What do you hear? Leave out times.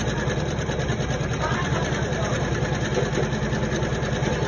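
Computerized embroidery machine stitching steadily, the needle running at a fast, even rhythm.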